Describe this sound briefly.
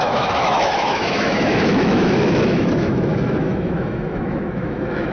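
Loud jet noise from a JF-17 Thunder fighter's single turbofan engine as it flies past.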